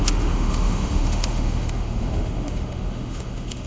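A motor vehicle's engine running close by as it drives over the riverside field, its low rumble slowly fading away. Scattered light clicks of a Rubik's cube being turned sit on top.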